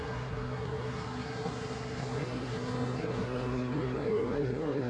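Boat motor running with a steady hum, getting a little louder about three seconds in.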